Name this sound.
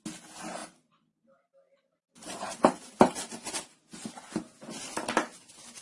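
spray can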